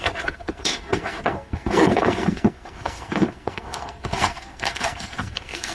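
Hands handling cardboard packaging and a wrapped device: scattered scrapes, taps and rustles of cardboard and wrapping, loudest about one and a half seconds in.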